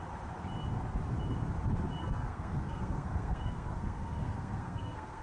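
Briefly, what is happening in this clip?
Low, distant rumble of jet aircraft, the Blue Impulse team's Kawasaki T-4 trainers.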